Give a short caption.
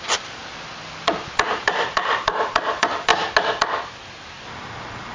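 Rubber mallet knocking a notched pressure-treated 4x4 crosspiece down into the matching notch in the post to seat the lap joint: one knock.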